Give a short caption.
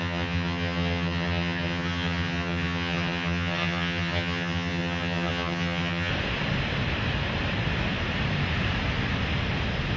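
Sea surf breaking and washing on a rocky, sandy shore: a steady rush with a low rumble of wind on the microphone.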